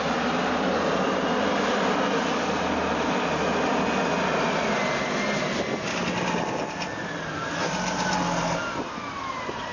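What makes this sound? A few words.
fire truck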